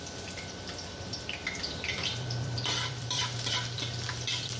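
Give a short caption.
Minced garlic and chopped onion sizzling as they fry in a large metal wok, with a metal spoon clinking and scraping against the pan as they are stirred. A low hum starts and stops several times.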